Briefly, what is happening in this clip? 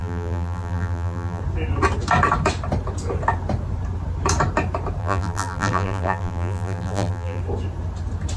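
Scattered small clicks and taps of a hand tool working a small screw and locking nut tight on a coffee grinder's switch plate, in irregular little clusters.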